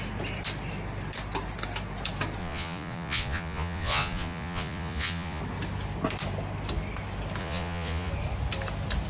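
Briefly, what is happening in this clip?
Sulphur-crested cockatoos on a railing: irregular sharp clicks and taps of claws and beaks, with wing flaps as birds take off, over a low steady hum.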